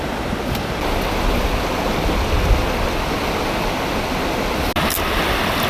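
Shallow rocky river running steadily over stones in small rapids, with a brief sharp click about five seconds in.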